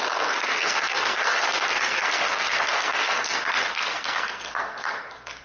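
Audience applauding, dying away near the end with a few last separate claps.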